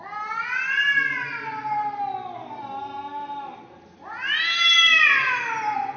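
Two cats in a fighting standoff caterwauling: a long drawn-out yowl that rises and then slowly sinks in pitch, followed about four seconds in by a second, louder yowl that rises and falls again.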